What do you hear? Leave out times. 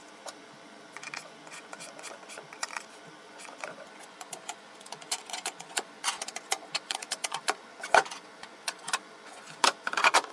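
Irregular metal clicks and clacks of hardware on a wooden box being handled: a spanner turning a bolt and a toggle latch being worked.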